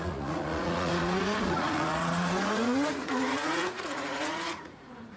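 Drift car engine revving hard, its pitch climbing and dipping as the throttle is worked, over the hiss and squeal of tyres sliding sideways; it falls away about four and a half seconds in.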